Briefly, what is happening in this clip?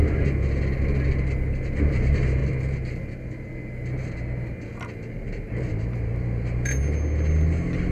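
Fire engine's diesel engine running, heard from the cab, its low rumble rising and falling in pitch as the revs change, with faint, muffled radio voices over it.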